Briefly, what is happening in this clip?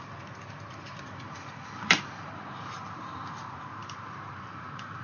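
Hard plastic clicks and knocks of a Bosch battery charger being handled, fitted with adhesive hook-and-loop strips and set down on an MDF base. About a dozen sharp taps come at uneven intervals.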